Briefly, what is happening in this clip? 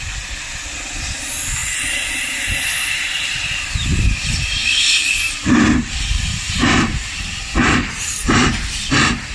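Steam locomotive 53808, a Somerset & Dorset Joint Railway 7F 2-8-0, starting a train: steam hisses with a short whistle.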